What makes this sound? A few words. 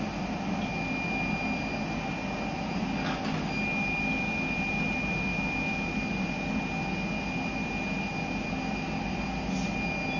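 suction aspirator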